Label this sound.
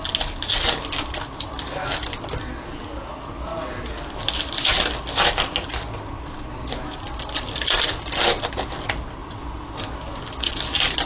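foil wrapper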